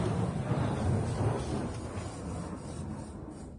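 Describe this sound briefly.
RACO automatic car wash working over the car, heard from inside the cabin: a rush of water and washing against the roof and glass.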